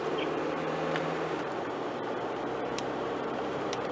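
Steady engine and road noise inside the cabin of a moving car. A low hum drops away about one and a half seconds in.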